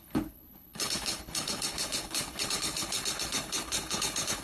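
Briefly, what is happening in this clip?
Hermes Ambassador standard manual typewriter being typed on fast: a quick run of sharp keystroke clacks as the typebars hit its rock-hard platen.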